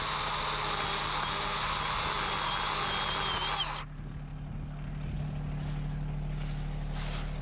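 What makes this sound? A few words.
chainsaw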